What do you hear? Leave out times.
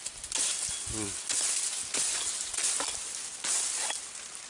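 Pole-mounted oil palm harvesting chisel striking repeatedly into the base of a palm frond to cut it away: sharp chopping strokes with leaf rustle, the first few longer and hissier.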